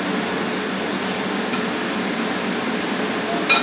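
Steady rushing of a commercial kitchen's ventilation, with a light click about halfway and a sharper, ringing clink of steel kitchenware near the end.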